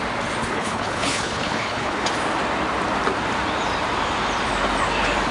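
City street ambience: a steady wash of traffic noise.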